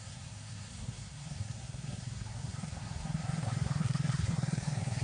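A motor vehicle's engine running low and steady, growing louder as it comes closer and loudest near the end.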